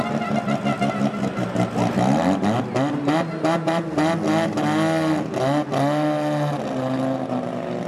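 Drag racing car engines revving hard at the starting line, their pitch climbing, holding and dropping back several times, choppy in the middle with a rapid stutter.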